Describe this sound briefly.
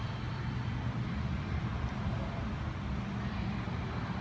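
Steady low engine hum and rumble from vehicle noise in the background, unchanging throughout.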